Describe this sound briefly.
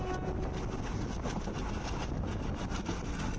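Indian Railways express coach running at speed, heard through an open window: a steady loud rumble and clickety-clack of the wheels on the rails. A locomotive horn sounds over it.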